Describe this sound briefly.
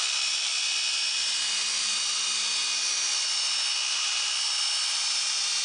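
Griot's Garage BOSS G15 dual-action (random orbital) polisher running steadily with a steady motor whine. Its orange pad is loaded with polish and working fine scratches out of a molded gloss-black plastic deck panel.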